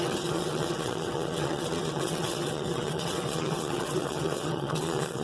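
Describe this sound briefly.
Drill press running steadily with a sandpaper sleeve on a drum sanding the inside wall of a wooden bowl: an even motor hum under the hiss of the abrasive on wood.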